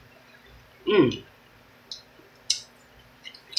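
Soft mouth clicks and lip smacks from eating, with one short hummed "mm" falling in pitch about a second in.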